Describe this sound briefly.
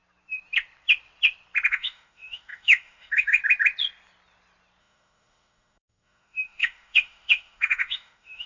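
Birdsong from an added recording: a burst of rapid chirps and short whistles.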